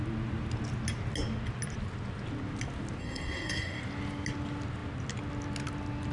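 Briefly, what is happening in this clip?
Cutlery clinking against plates and glassware, with eating and chewing sounds at a dining table.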